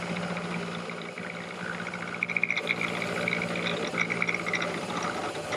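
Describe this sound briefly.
Pillar drill running as a mill.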